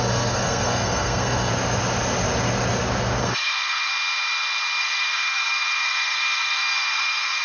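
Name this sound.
metal lathe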